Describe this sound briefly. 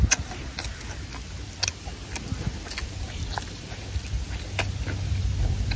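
A person chewing a mouthful of fresh herbs and boiled tripe.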